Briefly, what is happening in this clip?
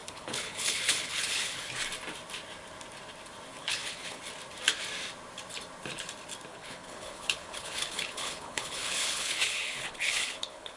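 Paper clips and plastic drinking straws being handled and fitted together by hand: irregular light clicks, clinks and rattles, scattered throughout, over a steady background hiss.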